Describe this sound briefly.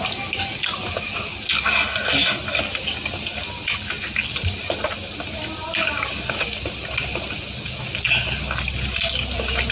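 A person chewing a mouthful of rice and curry close to the microphone, with frequent short sharp mouth clicks and the odd crunch.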